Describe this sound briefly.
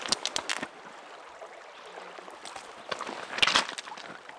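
Steady rush of river water.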